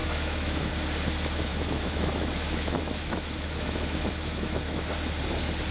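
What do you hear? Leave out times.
Liebherr 954 long-front demolition excavator's diesel engine running with a steady low drone, with irregular crunches and knocks of breaking masonry and debris.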